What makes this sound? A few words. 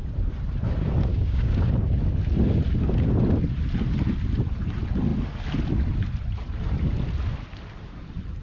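wind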